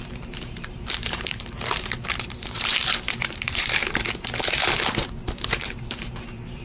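Clear plastic wrapper crinkling as it is peeled by hand off a trading card, in irregular crackly bursts, loudest about two and a half and four and a half seconds in.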